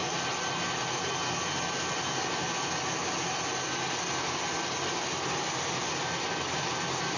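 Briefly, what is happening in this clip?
Handheld hair dryer running steadily: a continuous rush of blown air with a thin, steady whine.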